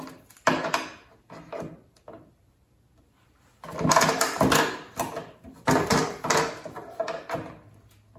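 A paperback book and a small clear acrylic book stand being handled on a tabletop: several short knocks and scrapes, then two longer, louder spells of clattering in the second half.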